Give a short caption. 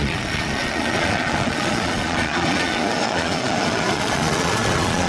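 Jet airliner engines at high power on takeoff.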